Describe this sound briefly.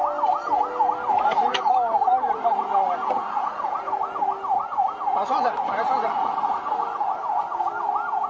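Police car siren sounding continuously in a fast, high warble from a stopped police vehicle.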